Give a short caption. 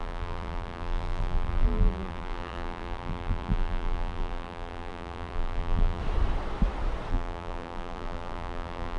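Ocean surf washing onto a sandy beach.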